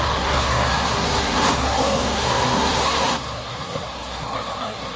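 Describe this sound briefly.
Engine of a small rice-hauling tractor running steadily as it carries sacks of rice across a wet field.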